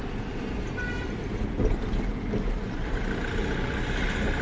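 Cab noise of a Mahindra Maximo mini truck's two-cylinder diesel engine running under way, with road noise. A faint steady high tone comes in about three seconds in.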